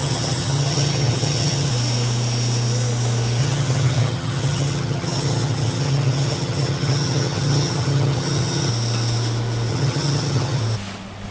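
Outboard motor driving a small boat at cruising speed: a steady drone with a constant low hum and a high whine over the rush of the hull and wake. About a second and a half before the end the sound drops abruptly to a much quieter wash.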